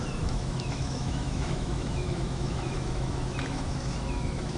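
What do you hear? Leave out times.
Outdoor ambience: a steady low rumble.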